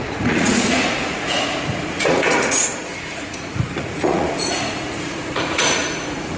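Short lengths of copper tubing and hand tools clinking and knocking against a metal workbench as they are picked up and laid out, several separate knocks a second or two apart, over a steady low hum.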